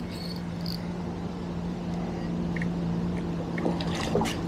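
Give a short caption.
A hooked carp splashing and thrashing at the lake surface as it is played on the line.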